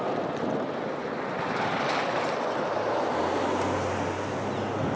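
Distant BNSF ES44AC diesel locomotive with a GE GEVO-12 engine working a loaded coal train upgrade; a low steady engine drone comes in about three and a half seconds in, under a steady rushing noise.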